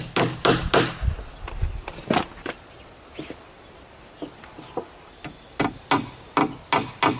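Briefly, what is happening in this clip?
Steel-headed hammer driving nails into a wooden beam.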